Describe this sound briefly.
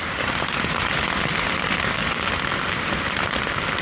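Rain pattering on a hammock's rain fly, many separate drop hits over a steady hiss.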